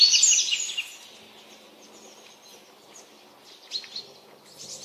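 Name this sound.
bird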